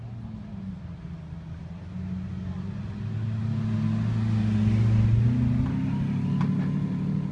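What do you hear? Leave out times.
Lamborghini Aventador Roadster's V12 engine idling and revved up several times, its pitch climbing and falling with each rev.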